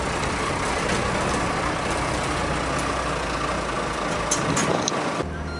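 A vehicle engine runs steadily under a dense rushing noise. About five and a half seconds in, the sound cuts abruptly to a steady low hum with short, repeated high beeps.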